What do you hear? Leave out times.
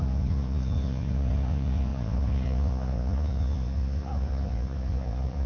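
A steady low mechanical drone, like a distant engine running, with a few faint, short high chirps over it.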